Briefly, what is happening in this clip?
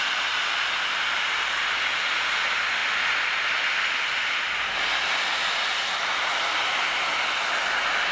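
Steam locomotive 34046 Braunton, a rebuilt Bulleid West Country class Pacific, standing and blowing off steam.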